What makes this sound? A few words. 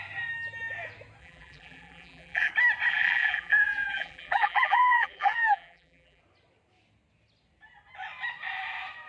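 rooster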